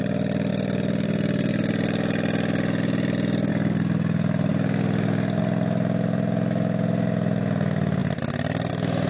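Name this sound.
riding mower engine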